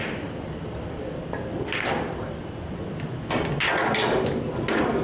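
A pool cue strikes the cue ball sharply right at the start. A single ball-on-ball click follows about two seconds in, then a cluster of clacks and knocks near the end as the balls collide and hit the cushions.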